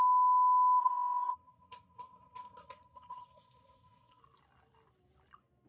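Loud steady test-card beep, the reference tone that goes with TV colour bars, held for about a second and a half and cutting off suddenly. Then faint sounds of wine being poured into a glass.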